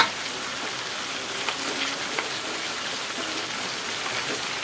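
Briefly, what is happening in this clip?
Patin fish pieces in curry paste sizzling quietly in an aluminium wok, the fish having released its own juices.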